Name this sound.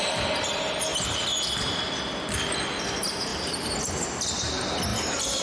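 basketball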